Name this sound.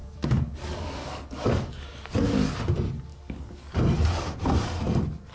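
wood knocks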